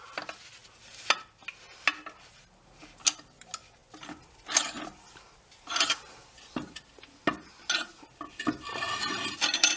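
Irregular metal clinks and knocks as a steel ball-peen hammer head is handled and set into the jaws of a cast-iron bench vise.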